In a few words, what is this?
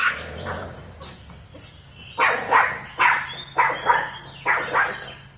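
dog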